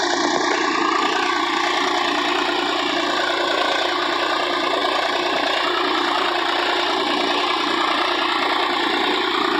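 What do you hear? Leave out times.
Swaraj 843 XM 4WD tractor's three-cylinder diesel engine running steadily under load while it pulls a tillage implement through the soil in deep ploughing.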